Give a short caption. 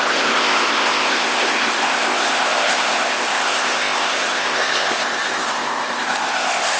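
Snowmelt creek rushing over its bed.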